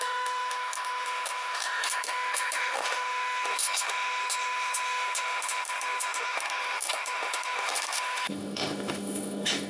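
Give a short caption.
Many irregular clicks, taps and scrapes of a utensil against a metal baking tray and a glass baking dish as pieces of baked pumpkin samsa are cut and laid in.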